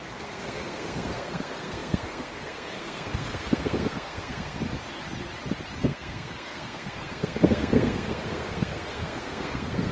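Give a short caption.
Small Gulf of Mexico waves washing onto a flat sandy beach, with wind buffeting the microphone in irregular gusts.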